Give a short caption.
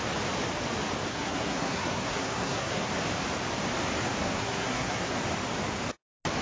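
Iguazu Falls.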